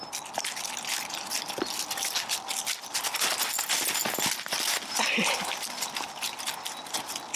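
Footsteps rustling through a thick layer of fallen leaves: a leashed Staffordshire bull terrier and its walker stepping along a leaf-covered forest floor, with the rustling busiest and loudest in the middle.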